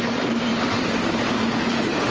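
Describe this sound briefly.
Double-stack intermodal freight train's well cars rolling past at speed: a steady rumble of steel wheels on rail, with a steady low hum held through most of it.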